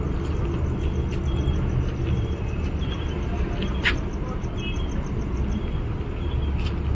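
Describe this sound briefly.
Crickets chirping in a steady, fast high trill over a faint low rumble of background noise.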